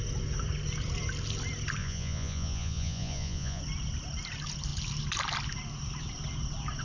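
Wooden paddle stroking through calm water, with water trickling and dripping off the blade, and one sharper splash a little before five and a half seconds in. Steady insect trilling goes on underneath.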